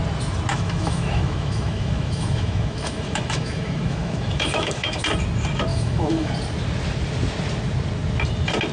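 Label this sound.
clutch pressure plate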